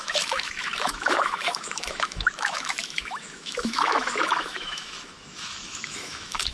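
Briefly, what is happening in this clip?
Kayak paddle strokes: the blade dipping and splashing in the lake water at uneven intervals, with a few dull low thumps.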